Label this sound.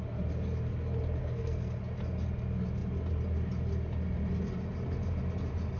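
tractor engine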